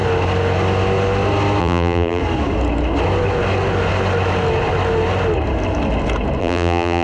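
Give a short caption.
Dirt-track street stock race car's engine running hard under racing load, its pitch dipping and climbing again several times as the car lifts and accelerates around the track.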